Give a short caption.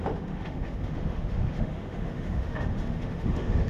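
Small outboard motor on an inflatable dinghy running at low speed: a steady low rumble.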